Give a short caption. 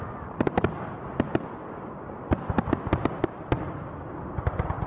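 Fireworks display: aerial shells bursting in quick volleys of sharp bangs and crackle over a continuous rumble.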